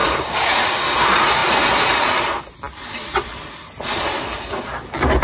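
Two people blowing up balloons by mouth, exhaling hard into them. One long breathy blow runs for about two and a half seconds, then after a short pause come fainter and shorter blows about three and a half seconds in.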